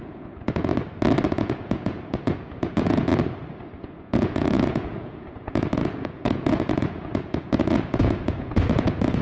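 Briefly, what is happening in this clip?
Aerial fireworks bursting in rapid clusters of sharp cracks, coming in waves with short lulls.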